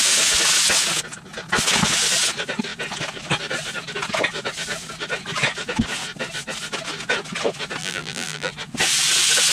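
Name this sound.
breathing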